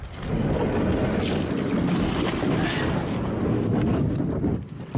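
Plastic kayak hull grinding and scraping over beach pebbles as it is pushed down into the water, with a few sharp clacks of stones about four seconds in. The grinding drops away shortly before the end.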